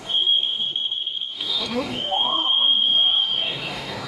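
Police whistle blown in two long, steady, high blasts, the second starting about two seconds in, with people talking around it.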